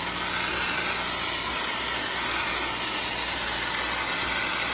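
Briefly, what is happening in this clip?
Pressure-washing rig's engine running steadily, with a continuous hiss of water spray over it.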